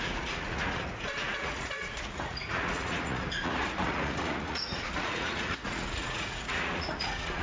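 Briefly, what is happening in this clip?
Coach bus engine running as the bus rolls slowly onto a ferry's steel loading ramp, with a steady rumble of vehicle noise and scattered light clanks.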